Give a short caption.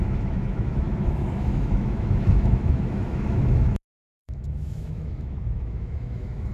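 Steady road and engine rumble inside a moving car's cabin.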